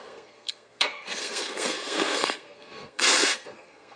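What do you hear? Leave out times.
A person slurping cold spicy buckwheat noodles (bibim makguksu).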